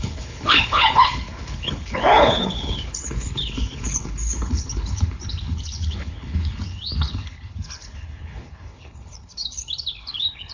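Two loud animal calls, about a second and two seconds in, the second sweeping downward in pitch, then small birds chirping on and off.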